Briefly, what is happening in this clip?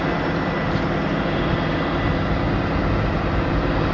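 Heavy rotator wrecker's diesel engine running steadily while its boom holds and lifts the loaded trailer, with a few sharp metallic clicks.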